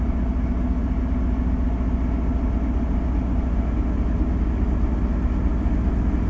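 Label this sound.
diesel locomotive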